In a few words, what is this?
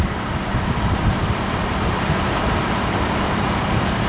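vehicle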